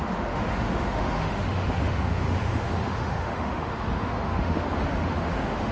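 Steady traffic noise from cars running along a multi-lane city road.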